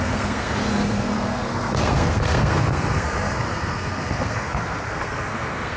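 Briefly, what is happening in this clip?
Aerial firework shells bursting.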